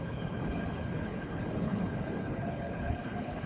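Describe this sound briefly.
JR East E129 series electric train pulling away from the platform, with a steady high whine over the low rumble of the running gear, both thinning as it moves off.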